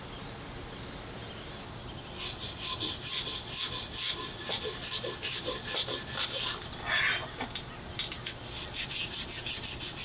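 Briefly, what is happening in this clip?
Rasping back-and-forth strokes of hand abrasive work on a machete.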